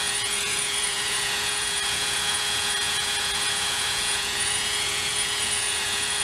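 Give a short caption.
DeWalt brushless cordless drill running steadily at high speed, spinning a long shaft inside the pintle hitch sleeve.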